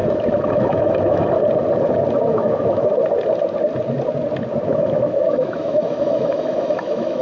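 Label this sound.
animal calls, underwater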